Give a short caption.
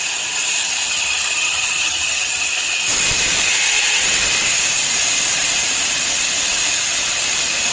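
Large sawmill band saw ripping a timber plank lengthwise: a steady, loud hissing rasp of the blade running through the wood.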